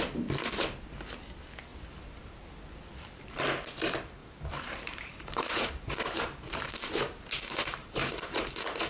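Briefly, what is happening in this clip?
Clear glitter slime squished, folded and stretched by hand, making sticky crackling and popping sounds in spells with short quiet pauses.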